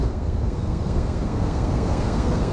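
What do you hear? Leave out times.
Airflow blasting over a camera microphone mounted on a Piper Cherokee's stabilator in flight.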